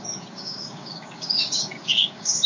Soundscapes > Nature
An recording from RSPB Langford Lowfields. Edited using RX11.